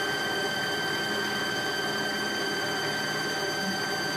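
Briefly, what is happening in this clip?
Mazak CNC lathe's live-tool end mill cutting a slot across the face of a metal bar: a steady machining whine on one high tone with its overtones, over a constant running hum and hiss.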